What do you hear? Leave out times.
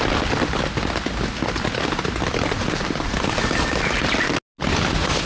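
Steady rain falling on a camp tarp overhead: a dense, irregular patter of many small drop impacts over a soft hiss.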